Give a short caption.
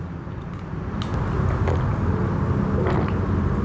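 Aluminium drink can opened by its pull-tab.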